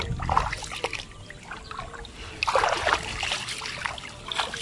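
Shallow water splashing and trickling as a mesh fishing trap is handled: short, irregular small splashes, a little busier about three seconds in.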